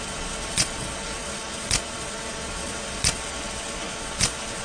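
Computer mouse clicks: about six single sharp clicks at uneven intervals, roughly a second apart, over faint steady background hum.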